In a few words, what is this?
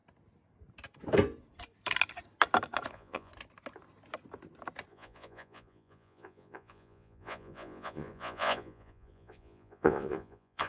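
chainsaw parts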